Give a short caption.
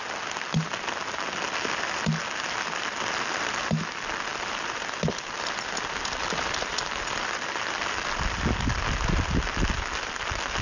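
Steady heavy rain.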